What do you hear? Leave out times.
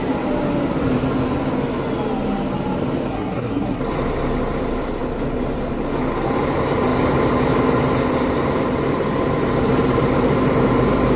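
Interior sound of a Mercedes-Benz O530G Citaro G articulated city bus on the move.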